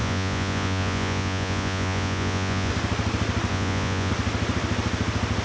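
ATV engine idling steadily with an even, rapid pulse, over the steady rush of a fast-running creek.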